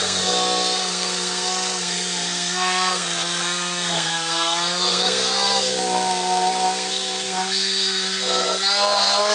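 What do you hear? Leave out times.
Two-stroke chainsaw cutting through a pine log, its engine held at a high, steady speed under load.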